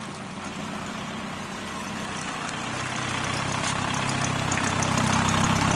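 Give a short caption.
Volkswagen New Beetle's 1.9-litre diesel engine running under load as it tows a gooseneck flatbed trailer, with tyre noise on wet pavement.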